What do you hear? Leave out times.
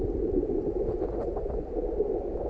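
Muffled, steady rush and rumble of water picked up by a camera submerged in its waterproof housing, with a couple of faint clicks.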